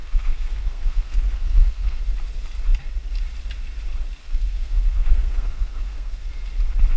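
Mountain bike riding over rocky, leaf-covered dirt singletrack: heavy low wind buffeting on the helmet-camera microphone, with the rumble of tyres and scattered clicks and rattles from the bike over rocks.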